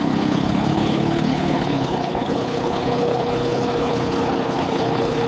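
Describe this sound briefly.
Brixton Felsberg 250's single-cylinder engine running under way on the road, its pitch rising and falling with the throttle through the bends.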